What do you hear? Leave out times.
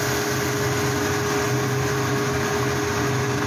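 Metal spatula scraping against a wok a few times as a chayote, tempeh and shrimp stir-fry is turned and scooped out. Under it runs a steady kitchen hum and hiss.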